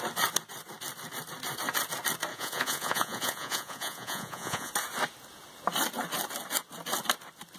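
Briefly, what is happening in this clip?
Knife blade scraping bark off a black spruce pole in many quick, short strokes.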